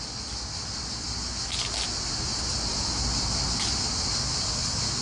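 A steady, high-pitched chorus of insects chirring, with a few sharp snaps of crisp romaine lettuce ribs being broken by hand, the loudest near the end.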